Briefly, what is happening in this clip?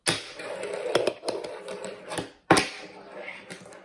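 Fingerboard with Blackriver trucks and wheels on a wooden ramp.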